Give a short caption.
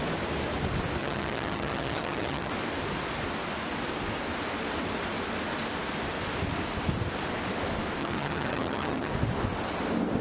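Storm wind and heavy rain, with the wind buffeting the microphone.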